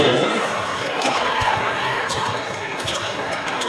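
Basketball dribbled on a hardwood court in a large gym, a few separate bounces over a steady crowd murmur, with faint voices in the arena.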